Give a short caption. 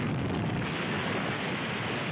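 Loud, steady rush of wind buffeting the microphone on a moving motorcycle, with the bike's road noise underneath.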